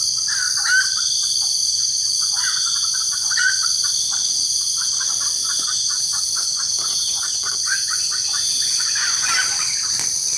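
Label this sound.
junglefowl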